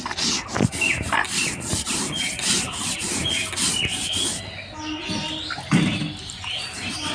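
Poppy seeds being ground on a flat stone slab with a stone roller (shil-nora): rhythmic rasping rubs of stone over seeds and stone, about two to three strokes a second. A heavier knock comes about half a second in and another about five and a half seconds in.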